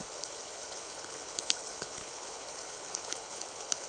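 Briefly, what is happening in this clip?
Rain falling on a shallow puddle: a steady hiss of rain with many single drops splashing close by as short sharp ticks, scattered irregularly.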